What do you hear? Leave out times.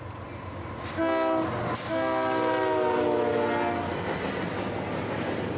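Freight locomotive air horn sounding two blasts.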